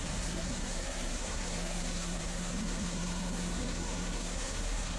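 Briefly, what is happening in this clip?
Inside the cab of a 1982 Chevrolet Blue Bird school bus cruising on the highway: the engine runs steadily under load over heavy road and wind noise. The engine note climbs slowly a few times.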